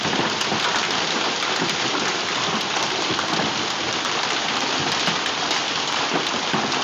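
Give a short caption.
Hailstorm: hailstones and rain pelting down on the ground and roofs, a steady dense hiss peppered with many small sharp hits.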